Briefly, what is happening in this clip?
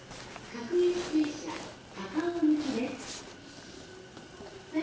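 Speech: a Japanese station platform announcement over the public-address system about the train standing at track 3, in two phrases with a short pause between.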